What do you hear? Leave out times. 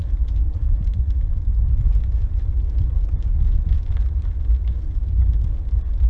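Wind buffeting the microphone in a deep, steady rumble while a unicycle is ridden up a stony trail, with faint scattered clicks of the tyre on the stones.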